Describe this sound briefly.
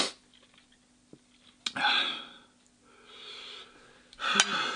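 A man chewing and slurping extremely spicy instant noodles.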